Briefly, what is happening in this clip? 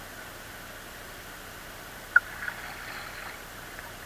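Kayak paddling on calm water, heard only faintly as scattered small drips and swishes at near silence.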